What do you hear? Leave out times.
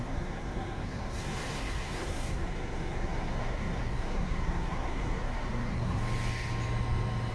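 Five-axis vertical machining center running and cutting a workpiece: a steady spindle whine over dense machining noise, with a few brief louder bursts now and then.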